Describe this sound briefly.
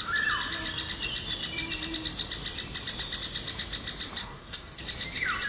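Forest birds.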